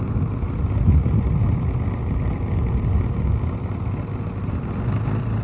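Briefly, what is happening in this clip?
An engine running steadily at an even pitch, with a low hum.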